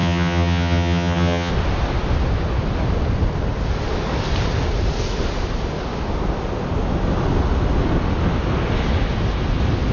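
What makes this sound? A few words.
ocean waves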